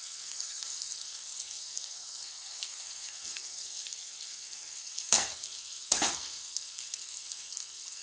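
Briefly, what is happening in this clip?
Minced chicken frying in oil in a steel pan, a steady sizzle.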